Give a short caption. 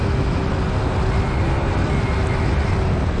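Wind rushing over the microphone on a moving scooter, over the PGO Tigra 150's single-cylinder engine, whose pitch rises and falls with the throttle.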